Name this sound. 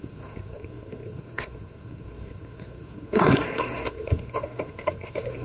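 handling noise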